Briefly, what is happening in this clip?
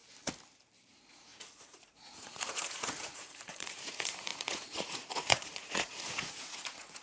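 Cardboard box inserts and crumpled packing wrap being handled and pulled out of a shipping box. There are a few scattered crackles, a brief lull.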